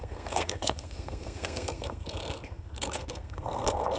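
Footsteps crunching on sandy ground and irregular scrapes and clicks as a cardboard model tractor is carried and set down on the dirt.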